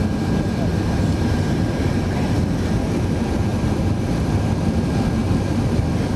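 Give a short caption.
Steady cabin noise of an Airbus A380 on final approach: engine and airflow noise heard from a seat over the wing, with the flaps extended. A faint steady high whine runs through it.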